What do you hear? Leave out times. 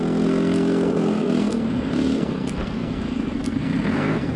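Quad bike (ATV) engine running on a dirt trail.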